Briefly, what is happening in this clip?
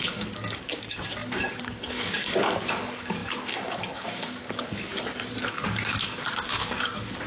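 Spoons and serving ladles clinking against ceramic plates and bowls, with soft wet sounds of rice and curry being mixed and eaten by hand. Scattered clinks.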